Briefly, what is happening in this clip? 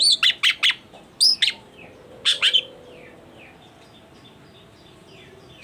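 Long-tailed shrike (cendet) singing: rapid runs of short, sharp chattering notes in bursts, separated by pauses and single scattered notes.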